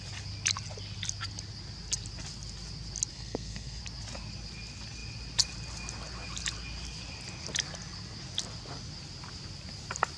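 Outdoor ambience dominated by a steady, high-pitched insect drone, with a low rumble underneath and a dozen or so short, sharp clicks scattered throughout.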